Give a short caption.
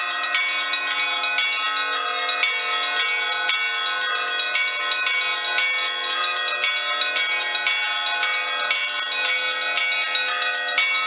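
Orthodox church bells ringing together in a continuous, loud festive peal, many bells of different pitches overlapping without a pause.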